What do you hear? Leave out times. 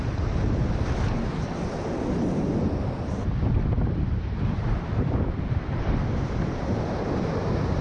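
Loud, steady rush of whitewater rapids close around a kayak, with water washing over the microphone and wind buffeting it.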